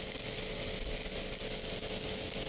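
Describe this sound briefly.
Oil sizzling in a nonstick frying pan as mashed boiled potatoes are scraped in on top of frying onions, garlic and green chilli.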